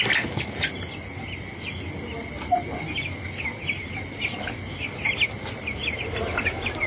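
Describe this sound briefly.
A flock of young chickens peeping and cheeping, many short chirps overlapping, over a steady high-pitched ringing.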